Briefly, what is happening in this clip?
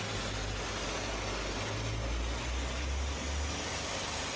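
Self-service car wash pressure wand rinsing a gloss black wheel and tyre.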